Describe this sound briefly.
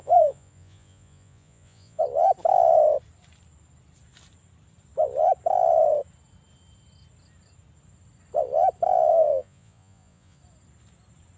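Spotted dove cooing.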